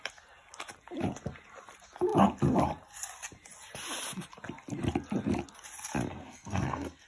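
A French bulldog eating an apple held out in a hand, mouthing and licking at it, heard as a run of short repeated sounds about two a second.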